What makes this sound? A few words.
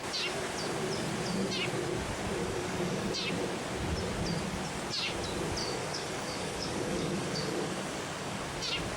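owl chick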